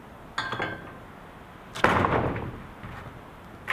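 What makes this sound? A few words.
wooden board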